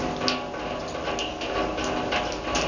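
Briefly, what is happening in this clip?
Rain falling on a steel drum: steady patter with irregular sharp taps of drops hitting the metal, which rings with a few fixed tones.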